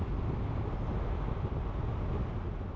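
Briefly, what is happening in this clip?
Steady road and wind rumble of a vehicle on the move, with three short vehicle-horn toots.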